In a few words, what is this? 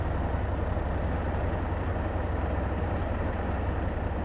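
truck engine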